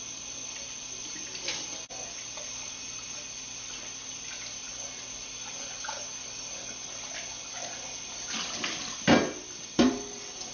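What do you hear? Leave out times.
Kitchen faucet running steadily into a stainless steel sink while a stainless steel pot and lid are rinsed under the stream.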